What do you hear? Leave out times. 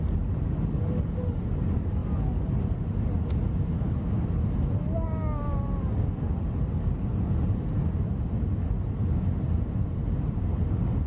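Steady cabin roar of an Airbus A319 on approach, heard from a seat over the wing: engine noise and rushing airflow with the flaps extended.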